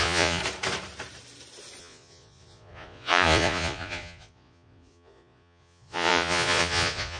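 Quarters clattering on a coin pusher machine in three jingling bursts, each about a second long and about three seconds apart.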